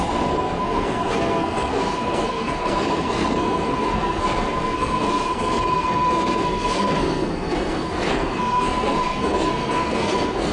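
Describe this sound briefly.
R188 subway train pulling into an underground station: a loud continuous rumble of wheels on rail with occasional clacks.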